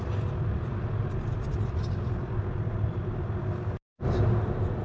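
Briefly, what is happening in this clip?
Steady low background rumble, with a few faint clicks and knocks of PVC pipe pieces being handled on a wooden workbench.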